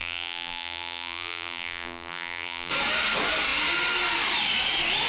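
Electric motors of radio-controlled cars whining, the pitch rising and falling as they are throttled. The whine dips briefly about one and a half seconds in, then picks back up.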